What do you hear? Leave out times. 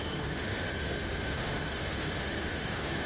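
Grain-handling machinery in a silo plant running with a steady, even noise.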